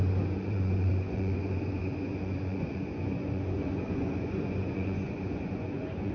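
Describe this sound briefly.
JR East E235 series 1000 electric train standing at a platform with a steady low hum from its onboard equipment.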